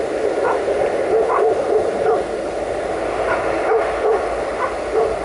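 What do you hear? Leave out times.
Dogs barking: a long irregular run of short barks.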